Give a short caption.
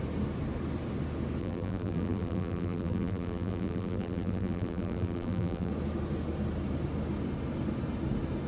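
Scania R truck's diesel engine idling steadily, heard from inside the cab as a low, even hum.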